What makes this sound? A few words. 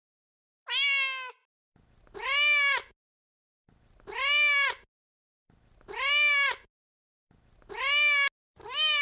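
cat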